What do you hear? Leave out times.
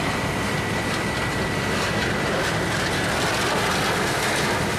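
Demolition excavator with a grapple attachment working: a steady diesel engine and hydraulic drone under a thin high whine, broken by the crash and rattle of debris being pulled down several times.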